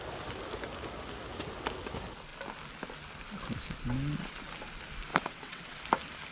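An egg-and-oyster omelette sizzling in a frying pan on a portable gas stove, a steady frying hiss with scattered crackles and a couple of sharper pops near the end.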